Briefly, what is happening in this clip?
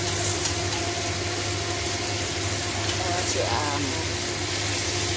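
A steady low mechanical hum with faint sizzling of thin beef slices frying in a nonstick pan as they are turned with chopsticks.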